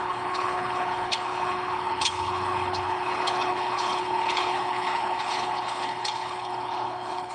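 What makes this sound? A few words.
electric motor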